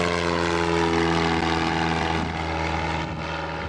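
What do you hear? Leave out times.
Single propeller towplane's piston engine running at climb power as it tows a glider past, its pitch falling as it goes by and the sound slowly fading as it climbs away.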